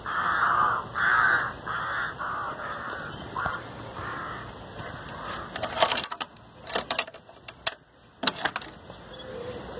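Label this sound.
crow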